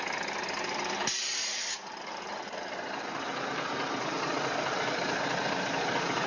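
Ford L8000's 7.8-litre turbo diesel idling steadily. A little over a second in, a short, sharp hiss of compressed air from the air brake system lasts under a second.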